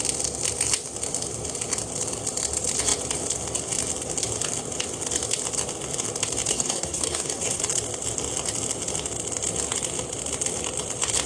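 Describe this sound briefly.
Gas-shielded flux-cored arc welding on a fill pass in a V-groove plate joint: the arc of .045 Bohler Diamond Spark 52 RC wire under 75/25 argon-CO2 gas crackles and sizzles steadily and without a break, run at 22.5 volts and 360 wire feed speed.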